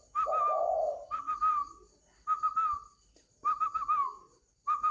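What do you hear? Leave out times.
Spotted doves cooing.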